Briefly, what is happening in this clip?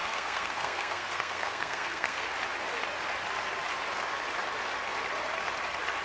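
A large audience applauding steadily, a sustained ovation.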